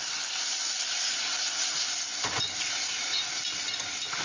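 Diced tomatoes sizzling in hot oil with fried garlic in a stainless steel saucepan, shaken and stirred with chopsticks, with one sharp knock of the pan or chopsticks about two and a half seconds in.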